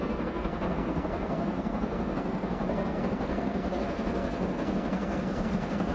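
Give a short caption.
Steam locomotive 50 3648, a German class 50 2-10-0, approaching under power with a passenger train: the chuffing of its exhaust grows louder as it draws near.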